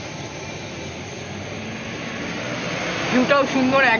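Road traffic noise from the street below, a steady rushing that slowly grows louder as if a vehicle is approaching. A voice starts near the end.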